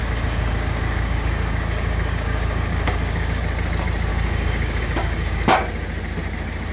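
Forestry tractor engine idling steadily, with light knocks of logs being handled and one sharp wooden knock about five and a half seconds in, as a log is dropped onto the load on the trailer.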